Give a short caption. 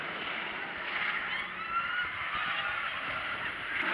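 Riders screaming on the Leviathan steel giga coaster as its train runs the course.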